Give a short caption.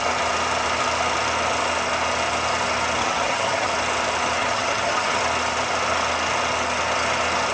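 Steady whir and hum of a 16mm film projector running; the film itself is silent, so no locomotive sound is heard.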